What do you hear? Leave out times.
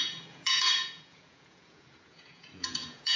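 Steel spoon tapping against a plate to knock garlic cloves off into a clay pot.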